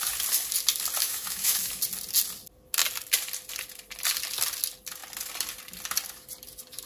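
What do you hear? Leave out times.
Dry spices (chilli flakes and herbs) sprinkled onto raw lamb shoulders and baking paper, with the paper crinkling and rustling in short crackly bursts.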